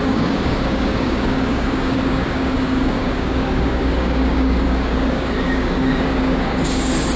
Zhudong Station, 新竹縣竹東鎮 - The train arrives
At the station platform, The train arrives